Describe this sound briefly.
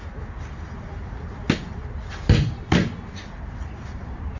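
A football repeatedly striking a wooden garden fence and goalkeeper gloves during solo catching drills.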